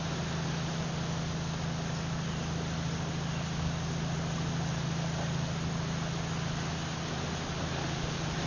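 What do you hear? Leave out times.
A boat's motor running steadily, a constant low hum under a wash of water and air noise.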